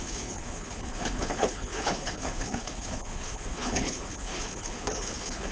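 Hands rummaging through packing material in an opened cardboard box: faint, scattered rustles and small taps.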